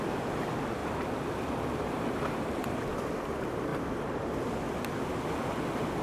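Fast river current rushing past the rocks, a steady even hiss of moving water, with a couple of faint ticks about halfway through.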